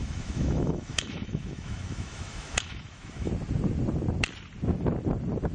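Wind buffeting the microphone in gusts, broken by three sharp snaps about a second and a half apart.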